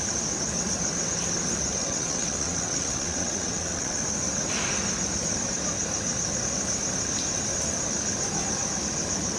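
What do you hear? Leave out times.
Crickets trilling continuously in a steady, high-pitched chorus over a low, steady background rumble.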